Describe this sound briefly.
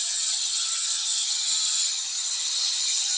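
Angle grinder with a thin cutting disc slicing through steel pipe: a steady, loud, high-pitched grinding screech whose pitch wavers in places as the disc bites into the metal.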